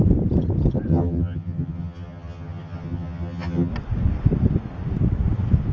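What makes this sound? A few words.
wind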